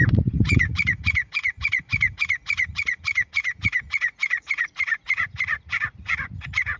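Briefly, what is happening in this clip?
Grey francolins calling.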